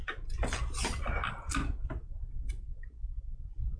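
Trading cards and plastic card sleeves being handled on a desk: a run of light clicks and rustles, with one sharper click a little before halfway.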